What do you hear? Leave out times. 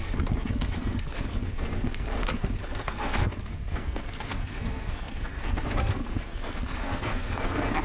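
Wind buffeting the camera microphone during a fast mountain-bike descent, with the tyres of a Santa Cruz Blur cross-country bike crunching over loose rock and the bike knocking and rattling over the bumps throughout.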